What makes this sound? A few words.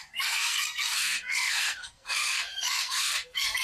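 bird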